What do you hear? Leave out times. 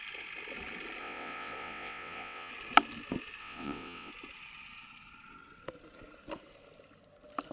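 Water noise heard through an underwater camera: a muffled, steady wash with a faint continuous hum and low rumbling, broken by scattered sharp clicks.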